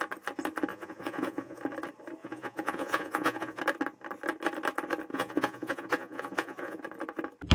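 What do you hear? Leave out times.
Dough being kneaded by hand in a stainless steel bowl, played fast-forward: a quick, dense patter of squishing and knocking against the bowl, with the metal ringing.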